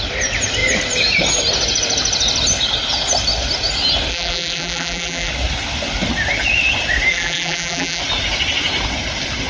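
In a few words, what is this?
birds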